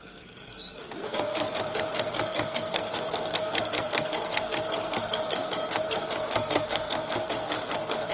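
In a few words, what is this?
sewing machine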